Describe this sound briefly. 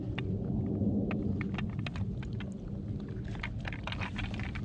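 A dog lapping water from a plastic trough fitted to a water bottle: many quick wet clicks, under a steady low rumble.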